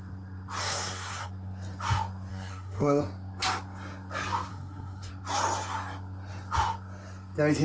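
A man breathing hard and panting between burpee reps, with a short voiced grunt or mumbled count about two and a half seconds in. Soft thumps come about four and a half seconds apart as he drops to the floor, over a steady low hum.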